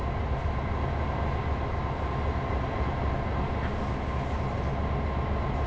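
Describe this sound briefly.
Cab-interior running sound of a Class 59 diesel locomotive hauling a heavy loaded freight train: a steady low rumble of its two-stroke V16 diesel engine and the wheels on the track.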